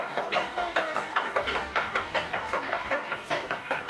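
Two cleavers chopping hard candy on a wooden board (tontoko ame-giri): fast, rhythmic knocking, several chops a second, with the two cutters' strokes interlocking like a polyrhythm.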